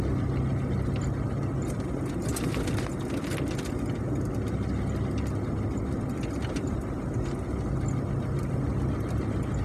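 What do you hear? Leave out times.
1993 Ford Explorer Sport's 4.0-litre OHV V6 and road noise heard from inside the cabin while driving, the engine note shifting a couple of times with throttle. The engine runs smoothly, with no knocking, pinging or hesitation, now that the deteriorating ECU behind its rich running and bad idle has been fixed.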